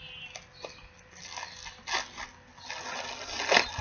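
Plastic packaging bag crinkling as it is handled and pulled open, with louder crackles about one and a half seconds in and near the end.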